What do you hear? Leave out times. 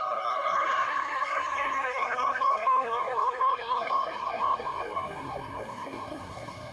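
Fire truck sirens.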